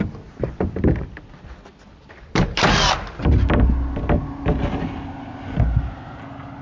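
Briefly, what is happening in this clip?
Nail gun firing nails through OSB wall sheathing panels into the framing: about a dozen sharp shots, often in quick pairs, each with a short ringing tail.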